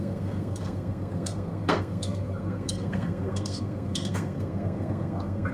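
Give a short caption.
Metal spatula scraping and clinking against a karahi wok as chicken karahi curry is scraped out into a steel serving bowl: about ten sharp clinks.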